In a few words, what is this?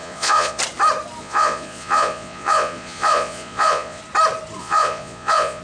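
dog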